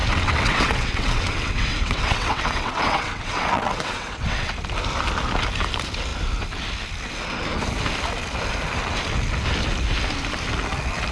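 Wind buffeting the microphone of a helmet-mounted action camera on a mountain bike descent, with the Rockrider AM100S mountain bike rattling and knocking irregularly over rough ground.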